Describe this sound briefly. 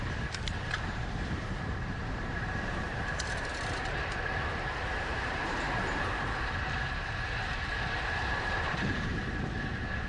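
City traffic and a low rumble of wind and road noise heard from a moving bicycle.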